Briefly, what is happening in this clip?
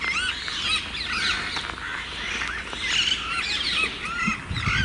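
Many birds chirping and calling at once, short arched calls overlapping throughout.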